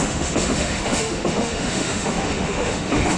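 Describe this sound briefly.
Passenger train coach wheels clattering over rail joints and yard points as the train picks up speed, heard through an open coach window.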